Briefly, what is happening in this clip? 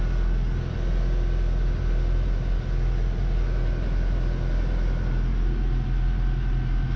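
Tractor engine running steadily, heard from inside the cab, while it drives the trailing silage wagon's unloading floor conveyor through the PTO shaft; a steady high whine sits over the low engine drone.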